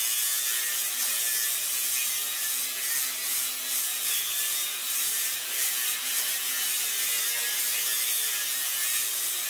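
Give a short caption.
Angle grinder grinding down fresh welds on a wood stove's body to smooth them: a steady grind of the spinning disc against the metal.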